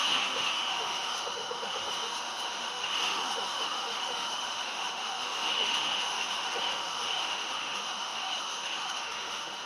Galvanised stock wire fencing with the wind blowing a gale ... two contact mics pushed into the wire elements ... listening to the ensuing clatter on headphones was wonderful ...
Malton, UK, 25 December 2013